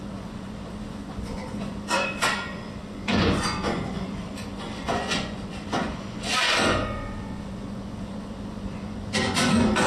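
Metal parts of a stainless-steel stovetop grill being lifted apart and handled: the wire grate and tray clatter and scrape in a run of sharp knocks, with a longer scrape about six and a half seconds in and a quick cluster of clinks near the end.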